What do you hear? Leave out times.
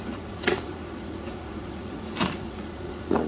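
Irregular sharp knocks and clicks of a knife cutting peeled apples on a cutting board, about a dozen spread unevenly.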